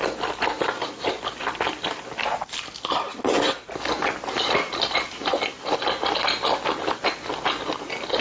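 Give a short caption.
Close-miked chewing and biting of braised kimchi stew with pork and rice, continuous mouth sounds, with a few sharp clicks of a spoon on the dishes.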